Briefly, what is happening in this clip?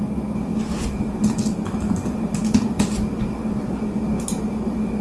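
Computer keyboard keys tapped a few at a time, scattered soft clicks as a PIN is typed in, over a faint steady hum.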